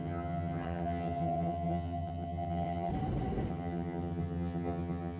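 Southeastern Class 375 electric multiple unit moving through the station, with a rumble and a single high whine that rises slightly, then fades away about three and a half seconds in.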